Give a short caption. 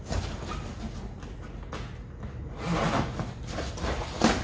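Zipper on a fabric Jeep roll bar cover being pulled closed in several short, uneven strokes, with the cover's fabric rustling against the bar.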